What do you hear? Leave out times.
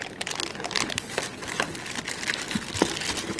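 Thin clear plastic packaging bags crinkling and rustling in irregular bursts as a nail drill handpiece and its coiled cord are unwrapped.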